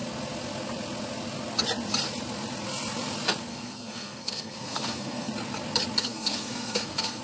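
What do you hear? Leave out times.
Vegetables sizzling as they are stir-fried in a metal wok, with a metal spatula scraping and clinking against the pan.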